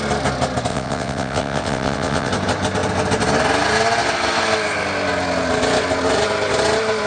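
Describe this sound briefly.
Arctic Cat M7 snowmobile's two-stroke twin engine running at idle.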